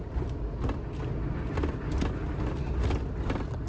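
Inside the cab of a GAZelle Next van on the move: a steady low rumble of engine and road noise, with irregular knocks. The engine has just been switched over to its faulty propane system.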